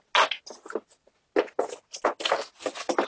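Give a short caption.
A run of short, irregular knocks and scuffs from a person moving about at a chalk blackboard, about a dozen in quick succession.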